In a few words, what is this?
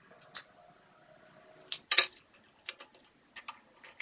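handling parts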